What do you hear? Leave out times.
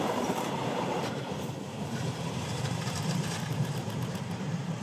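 A train running past.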